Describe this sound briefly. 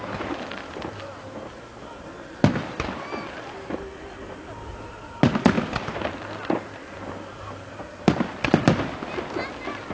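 Aerial firework shells bursting.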